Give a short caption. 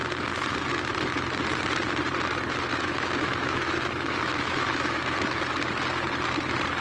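Steady noise of a moving vehicle: engine hum under tyre and wind rush.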